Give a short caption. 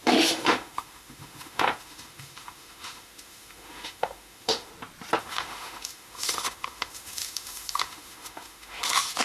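Clear plastic bag crinkling and rustling as a steam iron wrapped in it is lifted out and unwrapped.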